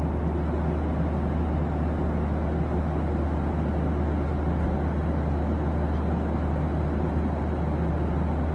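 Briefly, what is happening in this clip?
Steady low engine drone and rushing cabin noise from inside a moving vehicle, with a constant low hum and no change in pitch.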